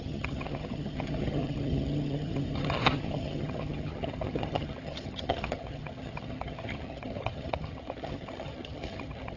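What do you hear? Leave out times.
Mountain bike rolling down a dirt singletrack, heard from a camera on a following bike: tyre and trail rumble with scattered clicks and rattles.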